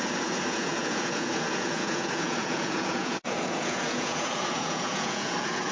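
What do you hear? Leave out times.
Hand-held kitchen blowtorch burning with a loud, steady hiss as its flame browns melted cheese.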